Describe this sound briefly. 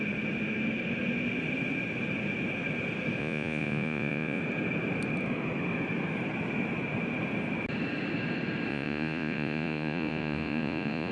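Twin General Electric F404 turbofans of F/A-18 Hornet fighters running on the runway: a steady high whine over a broad rumble.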